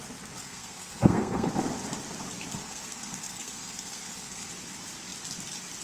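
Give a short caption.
Steady rain with thunder rumbling low now and then.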